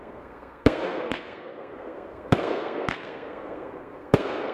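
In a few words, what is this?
firework cake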